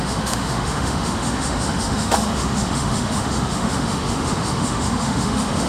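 Summer park ambience: cicadas shrilling in a steady fast pulse over a low, even rumble. There is one sharp click about two seconds in.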